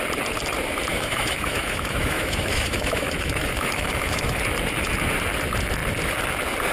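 Mountain bike riding on snow-covered singletrack: tyres crunching over snow, with scattered small clicks and rattles from the bike.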